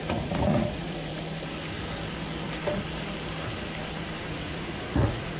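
Cubed raw chicken breast sizzling steadily in hot oil in a wok. Two brief knocks, one near the start and one about five seconds in.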